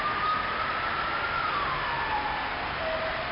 Bucharest, Calea Victorie, Traffic, Sirens
boulevard, traffic, sirens
Bucharest, Romania, 16 November, 22:35